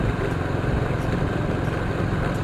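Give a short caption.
Small motorcycle engine running steadily while being ridden.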